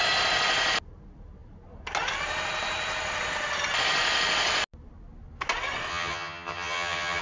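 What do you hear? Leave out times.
A cordless power driver turns the screw of a cable tensioning tool, pulling a steel lifeline cable taut.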